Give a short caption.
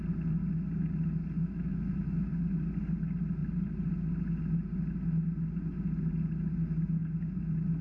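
Steady drone of a 21-foot Chaparral bowrider under way at constant cruising speed, the engine mixed with the rush of water and air at the bow.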